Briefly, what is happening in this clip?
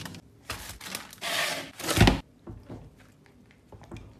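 A run of cooking sounds in short separate stretches: green peppers splashing in water in a kitchen sink, chopped onion tipped into a hot frying pan and sizzling, and a spatula stirring onion and tomato frying in the pan.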